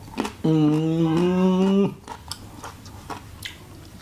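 A man's drawn-out, level-pitched vocal sound for about a second and a half, rising a little halfway, followed by scattered wet mouth clicks and smacks of chewing.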